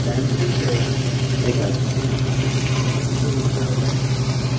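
Salmon pieces sizzling in hot oil in a cast iron skillet: a steady hiss, with a steady low hum underneath.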